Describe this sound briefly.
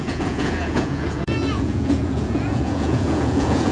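Passenger train running, heard from inside the carriage by the window: a steady loud rumble of wheels on the rails with irregular knocks as the wheels pass over rail joints.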